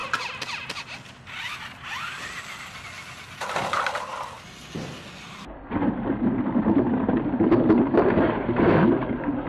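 Toy RC tank running into a stacked pyramid of paper cups. About five and a half seconds in it gets much louder: a dense clatter and scraping as the paper cups topple and tumble over the tank.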